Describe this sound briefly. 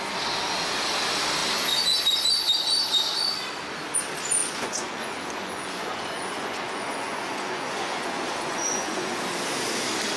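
Electric trolleybus passing close by in street traffic: steady road and running noise.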